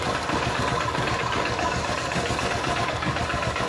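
Honda Titan 150's single-cylinder four-stroke engine idling with a steady, dense knocking from inside: a very ugly noise, which the mechanic puts down to the engine running short of oil.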